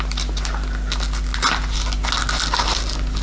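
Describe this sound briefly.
Gift packaging being unwrapped by hand.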